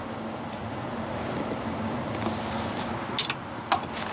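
Steady rumble of an indoor shooting range's ventilation, with two short sharp clicks about three and a half seconds in as something is handled on the shooting bench.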